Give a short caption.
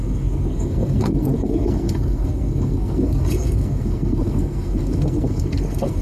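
Car interior noise while driving slowly on a rough dirt road: a steady low rumble of engine and tyres, with occasional small clicks and rattles from inside the cabin.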